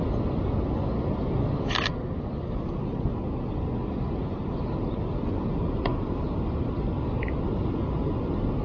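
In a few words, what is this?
camera shutter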